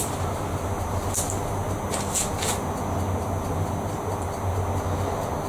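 Low, steady electrical hum from powered lamp gear, with a few faint ticks scattered through.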